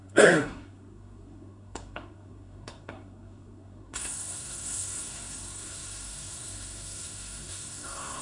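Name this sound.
ultrasonic cleaner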